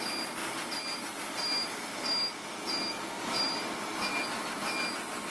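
Laser hair-removal machine firing pulse after pulse, each marked by a short high beep, about one and a half beeps a second, over a steady rushing hiss of machine and air noise.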